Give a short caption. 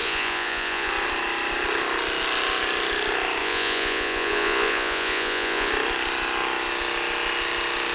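Cordless electric pet hair clippers running with a steady buzz, trimming a small dog's coat.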